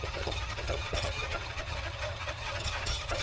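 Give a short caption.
Small battery-operated handheld whisk running in a stainless steel saucepan of chocolate glaze, with a low motor hum and the whisk wires clicking against the pan.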